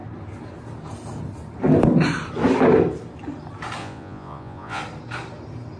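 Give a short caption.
A person drinking water from a glass between mouthfuls.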